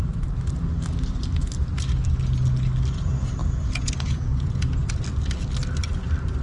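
Eastern gray squirrel chewing and cracking seeds close by: irregular sharp clicks and crunches, over a steady low hum.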